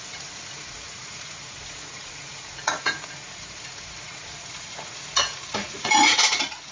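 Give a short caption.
Shredded chicken being scraped from a glass bowl into a metal pot of sauce that sizzles faintly over a low flame, with a few clicks of the spatula against the bowl and pot.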